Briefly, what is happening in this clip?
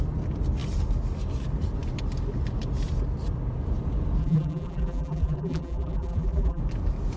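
Road noise inside a moving car: a steady low rumble of engine and tyres on damp pavement, with scattered light clicks and taps.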